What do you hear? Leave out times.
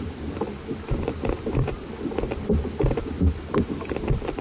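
Water sloshing and knocking against a fishing kayak's hull.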